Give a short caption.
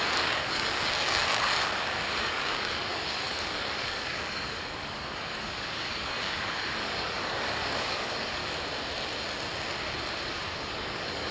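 RS-25 liquid-hydrogen/liquid-oxygen rocket engine firing on a test stand, heard from a distance as a steady rushing noise that swells and eases slowly.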